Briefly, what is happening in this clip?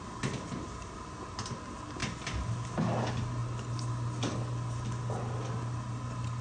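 Scattered small clicks and light rustling as leather coat pieces held with pins and clips are handled and repositioned, over a steady low hum.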